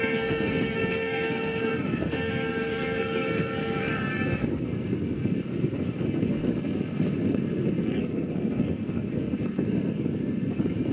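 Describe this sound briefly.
Rajdhani Express passenger train running with a steady low rumble of wheels on the track.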